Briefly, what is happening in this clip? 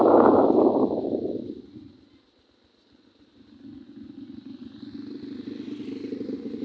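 Motorbike riding noise, engine and wind rushing over the microphone, loud and steady.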